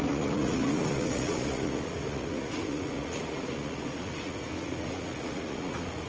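An engine hum that fades away over the first two seconds, then a steady mechanical background noise.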